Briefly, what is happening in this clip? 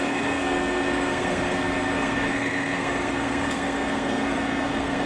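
Citizen A32VII Swiss-type CNC lathe milling a bar part with a rotating end mill. The machine runs steadily, a constant hum and whine over a dense hiss, while the main and sub spindles turn in step (C2 following C1) to support the part during milling.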